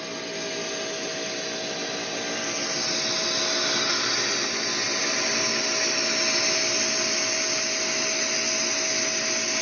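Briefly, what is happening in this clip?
Haas TM-1 CNC milling machine cutting Delrin plastic.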